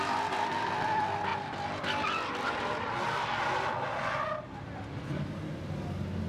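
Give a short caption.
Drift cars' engines revving hard and tyres squealing as the cars slide around the course.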